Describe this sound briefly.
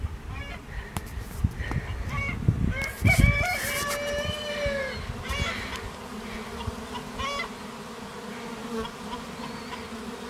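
Many honeybees buzzing as they fly around a hive entrance, a steady hum. The colony is very active, bursting out after monsoon rain has kept the bees inside, and the beekeeper wonders whether they are stir-crazy.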